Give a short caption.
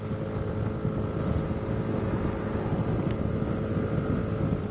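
A vehicle horn beeps in short toots.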